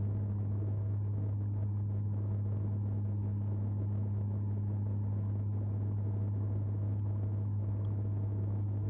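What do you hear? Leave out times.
Turboprop airliner's engines and propellers running at climb power just after takeoff, heard inside the cabin as a loud, steady low drone with an even hum.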